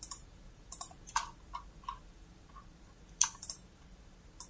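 Computer mouse clicking faintly: scattered single clicks and quick pairs while sketch profiles are selected in CAD software.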